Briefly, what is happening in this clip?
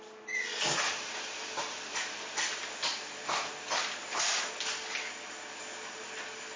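Plastic vacuum bags rustling and food containers being knocked and set down in the chamber of a stainless-steel vacuum packing machine, with many sharp clicks.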